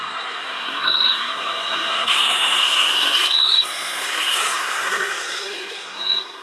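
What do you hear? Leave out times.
Radio-controlled scale articulated dump trucks driving, their electric drive motors and gearboxes whining and shifting in pitch as they speed up and slow down.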